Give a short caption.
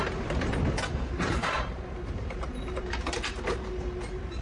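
Irregular clicks, knocks and scrapes of hand tools and plastic trim as a car's cabin is dismantled by hand.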